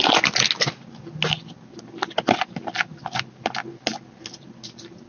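Foil trading-card pack wrapper crinkling as it is torn open, stopping about half a second in. Then scattered light clicks and ticks as the football cards are spread and flipped through by hand.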